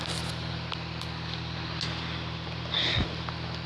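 Homemade slime squeezed and pressed by hand on a table: small sticky clicks and pops, then a longer, louder rushing squelch about three seconds in, over a steady low hum.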